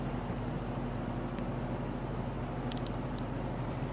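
Steady low background hum with a few faint clicks about three seconds in.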